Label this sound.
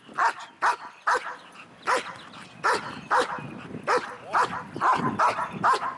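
dog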